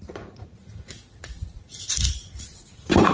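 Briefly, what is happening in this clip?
Small plastic bottles of foam beads and glitter being opened and shaken out onto slime: scattered plastic clicks and knocks with short rustling pours of beads.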